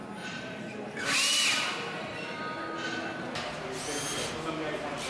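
Two short bursts of a small electric motor whirring, its pitch rising and then holding: one about a second in, another about three and a half seconds in. Voices chatter in a large, echoing room behind them.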